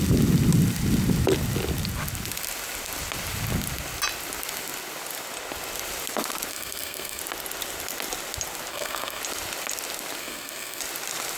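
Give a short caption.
Small wood campfire crackling with scattered sharp pops under a cast-iron frying pan, with freshly poured pancake batter sizzling softly in the pan.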